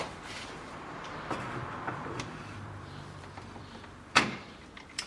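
Sharp metal clicks and knocks of a long socket wrench and extension being fitted onto and worked against a tight transfer case plug. The loudest click comes about four seconds in, followed by a quick run of smaller clicks.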